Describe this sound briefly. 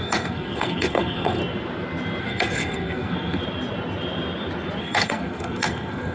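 A steel spoon clinking and scraping against a stainless steel bowl while stirring ground onion and spice powders into a masala. The taps are irregular.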